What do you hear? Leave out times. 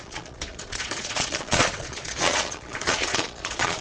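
Football trading-card packs being opened and handled: wrapper crinkling and card rustling with many small rapid clicks and a few sharper knocks.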